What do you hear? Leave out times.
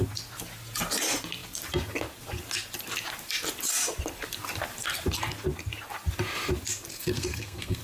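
Close-up eating with the hands: fingers scraping and squelching through thick, oily sauce on a plate, with wet chewing and lip smacking. The clicks and smacks come irregularly and close together.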